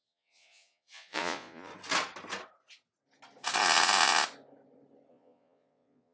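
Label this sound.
MIG welder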